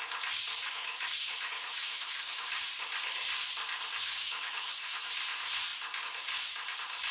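Aztec dancers' ayoyote seed-pod ankle rattles shaking in surges with their stamping steps, over a huehuetl drum beaten about once a second.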